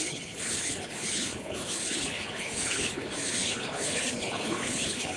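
Many caged birds chirping and squeaking together in a bird market, with a high, thin call pulsing about one and a half times a second.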